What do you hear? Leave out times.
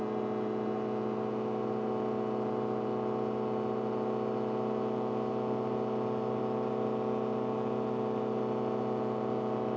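CGS Hawk ultralight's engine and propeller running at steady flight power, a constant-pitch drone heard from inside the cockpit.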